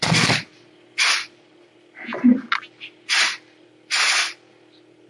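A cat right at the microphone making a series of short, breathy noise bursts, about one a second, with no pitch.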